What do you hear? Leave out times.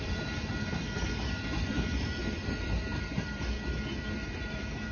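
Union Pacific manifest freight train's cars rolling past close by: a steady rumble of steel wheels on the rails, with a few thin, steady high tones riding over it.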